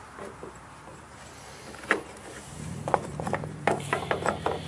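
Small parts being handled during a mower repair: quiet at first, a single sharp click about two seconds in, then a quick run of clicks and knocks through the last two seconds.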